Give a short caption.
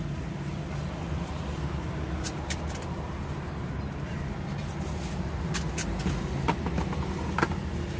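Steady rumble of street traffic with scattered clinks and clatter from steel pots and plates at a food stall.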